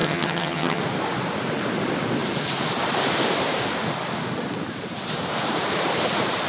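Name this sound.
ocean waves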